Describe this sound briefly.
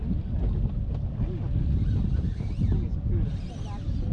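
Wind buffeting the microphone on a small boat at sea, with water against the hull, in a steady rumble, and a faint steady hum throughout.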